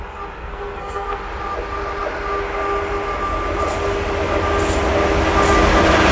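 Electric locomotive hauling a freight train on approach, the rail noise growing steadily louder, with a few held tones over the rising rumble.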